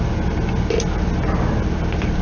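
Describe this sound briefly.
Bayonet being fitted onto a Gewehr 98 rifle's bayonet lug: a series of short metal clicks and scrapes as the handle slides on, over a steady low hum.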